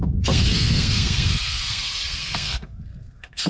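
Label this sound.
aerosol can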